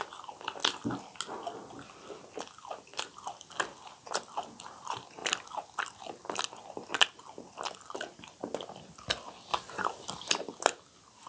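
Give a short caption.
Two people eating crisp fried pooris close to the microphone, biting and chewing: a dense, irregular run of sharp crunches and crackles.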